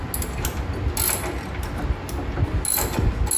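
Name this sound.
ratchet wrench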